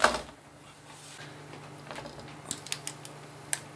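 Metal baking tray of hot baked quinoa bark set down on a gas hob's cast-iron pan grates, clattering twice in quick succession at the start. Then a faint steady hum with a few light ticks.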